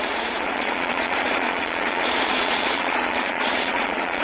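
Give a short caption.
Small motorboat under way: a steady engine hum under a constant loud rush of water and wind.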